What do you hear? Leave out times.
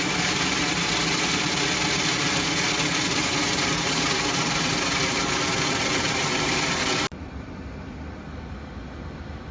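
A Boeing 747's APU exhaust at the tail running loud and steady: a dense roar with several steady whining tones.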